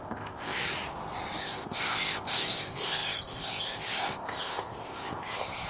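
Carbon fishing pole being slid back while a hooked fish is played, giving a run of short rasping rubbing strokes, about two a second, starting a little under half a second in.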